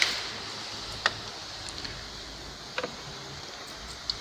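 A handful of scattered light clicks and taps over a steady low hiss, the first one at the very start the sharpest: handling noise around the opened timing-belt area.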